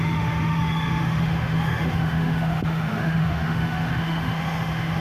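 Backhoe loader's diesel engine running steadily while the machine drives, a low drone with a higher whine that wavers slightly in pitch. A single sharp click sounds about halfway through.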